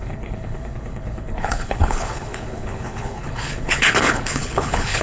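Paper rustling and a few soft knocks as the pages of a large picture book are turned and the book is handled, starting about one and a half seconds in.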